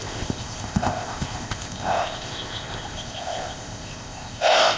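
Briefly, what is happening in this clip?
Trakehner mare cantering loose on sand, her hoofbeats thudding dully.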